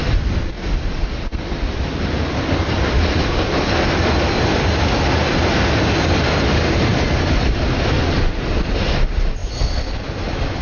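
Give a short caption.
A Union Pacific freight train's tank cars and autorack cars roll past close by, with steady wheel-and-rail rumble and irregular clicking of wheels over the track.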